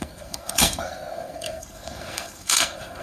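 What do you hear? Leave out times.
Plastic LEGO bricks being pulled apart and handled.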